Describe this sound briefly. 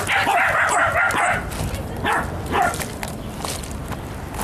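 Dogs barking in short sharp barks.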